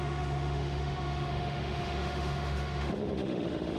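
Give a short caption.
Chainsaw engine running close by, revving up and dropping back a few times.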